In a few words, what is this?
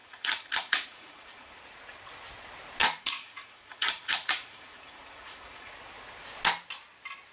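air rifle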